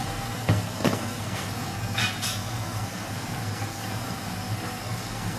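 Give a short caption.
Steady mechanical hum of kitchen ventilation.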